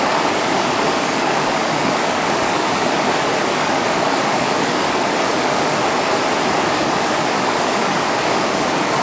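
Shallow mountain stream flowing over rocks and pebbles close by, a steady, even sound of running water.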